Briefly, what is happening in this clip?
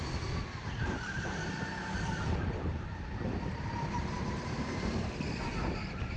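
Onboard sound of a go-kart at racing speed: its motor note rising and falling again and again as the driver accelerates out of corners and lifts off into them, over a steady rush of noise.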